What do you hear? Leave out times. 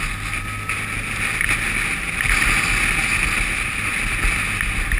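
Riding on an adventure motorcycle, heard from its handlebar-mounted camera: a steady rush of wind and road noise over a low engine drone.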